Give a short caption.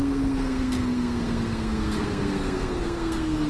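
Suzuki GSX-R 600 K4's inline-four engine pulling through the gears.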